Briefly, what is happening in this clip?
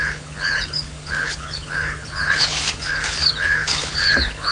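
Birds calling.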